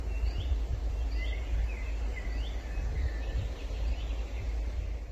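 Small birds chirping outdoors, short rising calls repeated about every half second, over a low rumbling background noise; it all cuts off suddenly near the end.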